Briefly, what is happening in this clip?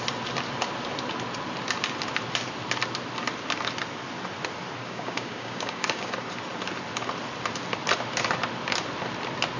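A fork beating eggs in a stainless steel bowl.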